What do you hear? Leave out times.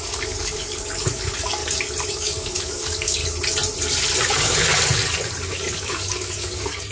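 Water running and splashing in a glass bowl as cut potato wedges are rinsed by hand, with the wedges clicking against the glass.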